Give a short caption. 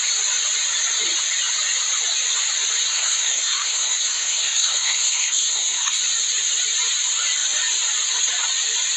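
Small waterfall pouring steadily onto rock and a person standing under it: an even hiss of falling, splashing water.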